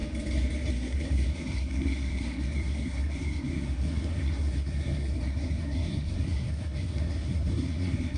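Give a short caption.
1969 Plymouth Road Runner's V8 engine idling steadily, with a deep rumble from the exhaust.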